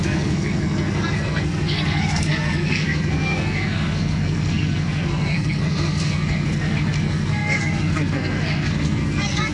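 A large parade vehicle's engine running steadily close by, a constant low hum, with crowd voices chattering over it.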